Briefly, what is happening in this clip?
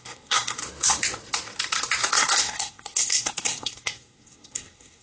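Plastic Kinder Joy egg and its peel-off seal being handled and opened by hand.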